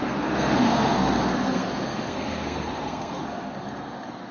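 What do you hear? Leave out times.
A minibus driving past.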